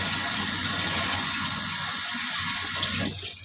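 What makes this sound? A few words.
water tap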